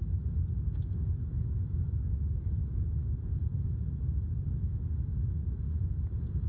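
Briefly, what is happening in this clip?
Airbus A380 cabin noise during the takeoff roll: a steady, heavy low rumble from the engines at takeoff power and the wheels on the runway.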